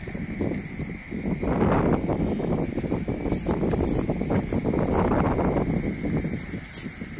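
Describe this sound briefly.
Wind buffeting the microphone: a loud, gusty low rumble that starts suddenly and swells and fades unevenly, with a few faint clicks in between.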